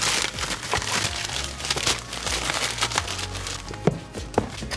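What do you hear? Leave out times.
Plastic postal mailer crinkling and rustling as it is cut open and a boxed item is pulled out of it.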